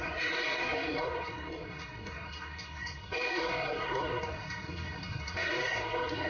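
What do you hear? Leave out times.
Train horn blowing about ten blasts in a row as a train approaches a grade crossing, each blast a chord of several notes. Before the first blast and underneath, the crossing's warning bell rings steadily over a low rumble.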